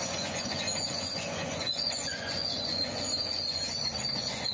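Caterpillar D6 crawler bulldozer on the move: its diesel engine runs steadily while its steel tracks give a high metallic squeal and clatter.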